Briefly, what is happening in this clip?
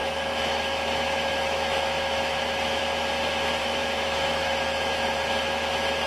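Chinese diesel heater running after ignition, its combustion-air blower fan spinning at about 4,700 rpm: a steady, even rushing hum with a few fixed whining tones.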